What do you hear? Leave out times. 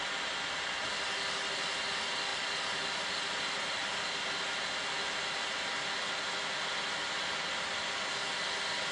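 TOS Hostivar 2Ud 1000 cylindrical grinder running: the grinding wheel and the work head's four-jaw chuck spinning with coolant pouring, a steady machine hum with one constant tone. The wheel is grinding a small steel part held in the chuck.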